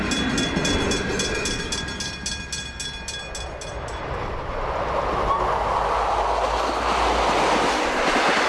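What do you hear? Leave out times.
Container freight train rolling past at speed: rumbling wheel-on-rail noise with faint regular clicks from the rail joints and several steady high ringing tones.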